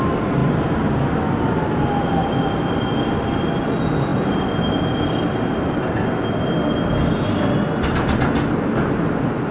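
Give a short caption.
R160B Siemens subway car heard from inside, running steadily on the rails with a falling motor whine as it brakes into a station.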